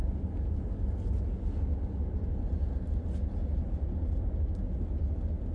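A ship's engine and hull running under way: a steady low rumble with no change in pace.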